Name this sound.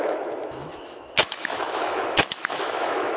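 rifle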